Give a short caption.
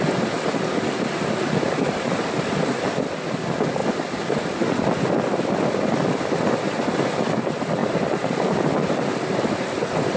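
Small boat's outboard motor running steadily, under a rushing noise of wind and water.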